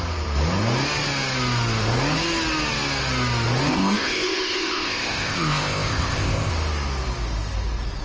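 BMW 120i's 2.0-litre turbocharged inline-four, heard from the open engine bay, revved about four times: the pitch climbs quickly and drops back with each blip. After the last blip it sinks slowly back to idle.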